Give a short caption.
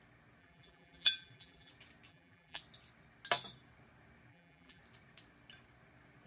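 Metal crab cracker snapping crab shell: a few sharp cracks.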